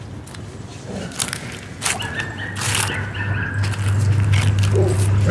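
A German Shorthaired Pointer and a Doberman play-fighting, with low growling that builds through the second half, over scattered rustling and crunching of dry leaves.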